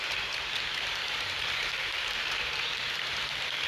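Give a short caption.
HO-scale model train running past on the layout's track: a steady hiss with fine rapid clicking of small metal wheels rolling over the rails and joints as the coaches go by.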